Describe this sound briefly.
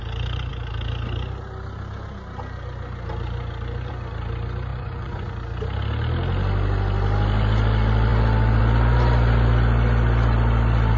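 Kubota MU4501 tractor's four-cylinder diesel engine running steadily under load while pulling a two-bottom mouldboard plough through the soil.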